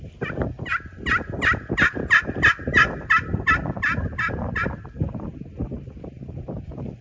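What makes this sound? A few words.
turkey call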